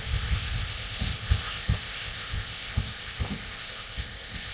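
Diced onion and garlic sizzling steadily in avocado oil in a stainless steel frying pan. A kitchen spoon stirs through them, with soft scrapes and taps against the pan.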